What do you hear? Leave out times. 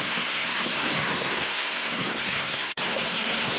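Pond fountain jets spraying, the falling water pattering steadily onto the pond surface like rain.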